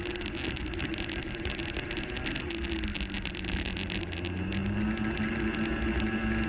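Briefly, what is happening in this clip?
Rotax Max 125 cc two-stroke kart engine at racing speed, heard from on board: revs held high on the straights, falling several times as the kart brakes into corners and climbing again as it accelerates out.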